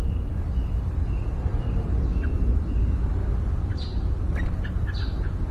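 Yellow-vented bulbul calls over a steady low rumble: a run of about six short, even notes, roughly two a second, then sharper, higher chirps in the last two seconds.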